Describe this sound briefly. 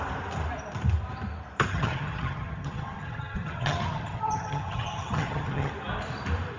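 Volleyballs being passed and hit, with irregular sharp slaps of balls on forearms and hands and thuds of balls bouncing on a hardwood gym floor, over the constant chatter of many players' voices echoing in a large gym.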